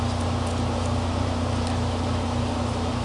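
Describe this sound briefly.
Steady low hum throughout, with a few faint clicks and taps as paper flowers and a wire stem are handled on a craft frame.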